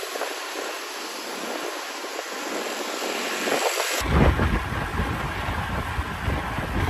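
Street traffic with motor scooters and cars running alongside, heard from a moving bicycle; about three and a half seconds in it changes abruptly to a heavy, uneven low rumble of wind buffeting the microphone.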